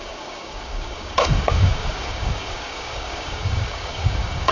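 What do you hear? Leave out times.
Cleaver chopping on a round wooden chopping block.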